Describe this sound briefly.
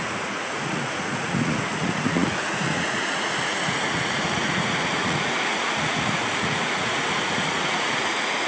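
Steady rush of water from a waterfall at the lake's edge, with occasional brief gusts of wind buffeting the microphone.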